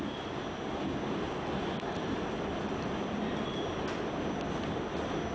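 Pullman Standard R46 subway car running at speed, heard from inside the car: a steady rumble of wheels on rail, with a couple of sharp clicks and brief faint high squeals.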